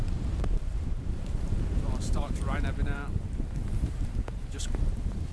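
Strong wind buffeting the microphone, a loud low rumble throughout. A person's voice is heard briefly, about two seconds in.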